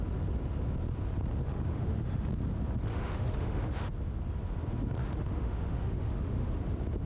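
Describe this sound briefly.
Heavy wind buffeting the microphone on a moving Kawasaki KLR650 motorcycle, with its single-cylinder engine running underneath at a steady pace.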